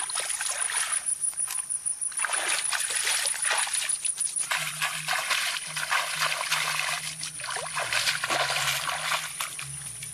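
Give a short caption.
Shallow pond water splashing and sloshing in quick, irregular strokes as hands scoop and a clay pot is dipped and filled.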